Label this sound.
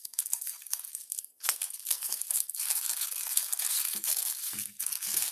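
plastic bag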